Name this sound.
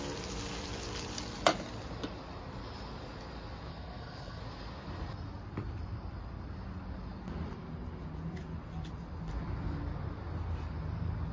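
frying food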